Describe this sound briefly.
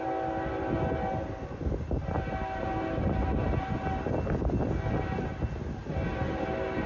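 Freight diesel locomotive's air horn sounding a chord in a series of about nine blasts, long and short, growing louder as the train approaches.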